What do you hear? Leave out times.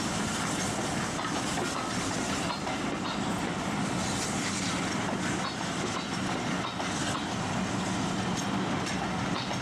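Coaches of a steam-hauled passenger train rolling past, their wheels clicking over rail joints.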